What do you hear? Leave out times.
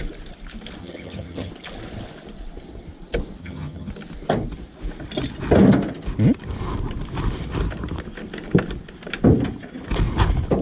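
Irregular knocks, clunks and rattles of gear being handled on the deck of a Wizard 330 aluminium boat as the bow-mount electric trolling motor is moved about by hand.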